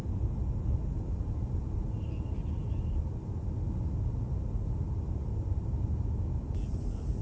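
Steady low rumble of engine and airflow noise inside a KC-135 Stratotanker's boom operator station.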